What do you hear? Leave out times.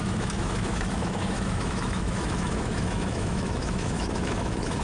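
Piston engine and propeller of a light single-engine plane running steadily, heard from inside the cockpit as the aircraft rolls over a grass runway.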